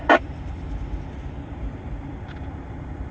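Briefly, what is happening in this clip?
Steady low hum of a pickup truck idling with its air-conditioning fan running, heard inside the cab.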